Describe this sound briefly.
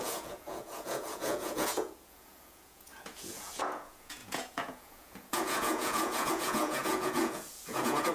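Hand saw crosscutting a bark-covered branch with light, quick rasping strokes.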